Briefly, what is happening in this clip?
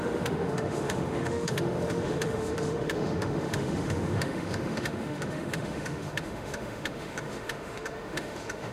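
Car engine and road noise inside the cabin while driving.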